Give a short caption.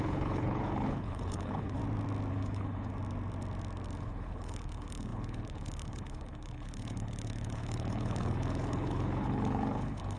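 Harley-Davidson V-twin engine running under way.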